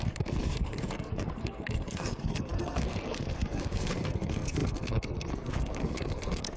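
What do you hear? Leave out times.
Camera microphone sealed inside a waterproof underwater housing.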